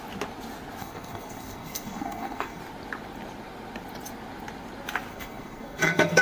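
Small clicks and taps of a metal spoon against a plastic spice box as salt is scooped out and added to a pressure cooker, followed about five and a half seconds in by a brief louder squeak as the plastic lid is pressed shut.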